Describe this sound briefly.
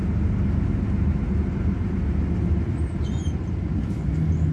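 Steady low drone of a bus engine heard from inside the moving bus.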